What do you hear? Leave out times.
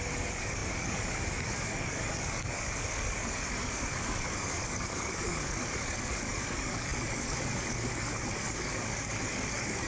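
Rainwater runoff rushing steadily down a small concrete channel and pouring into a roadside culvert pipe.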